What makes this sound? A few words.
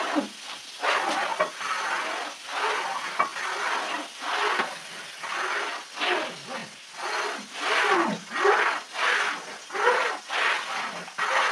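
scraper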